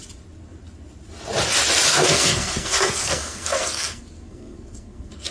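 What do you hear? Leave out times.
Artificial leaves on a cat tree rustling and crackling as a cat climbs up through the branches.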